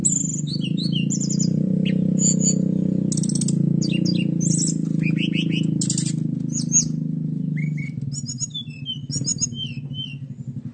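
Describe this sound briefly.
Brown-chested jungle flycatcher (SRDC) singing in quick, high-pitched bursts of chirps and trills, with canary-like phrases.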